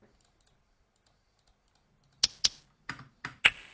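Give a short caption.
Computer keyboard keys being pressed in short, irregular clusters of sharp clicks.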